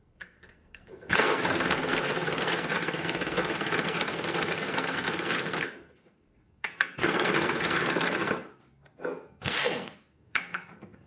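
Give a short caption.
Pneumatic 3/8-inch air ratchet running in long bursts with a steady whine, driving lag screws into a wooden board, with a few short blips of the trigger between the runs.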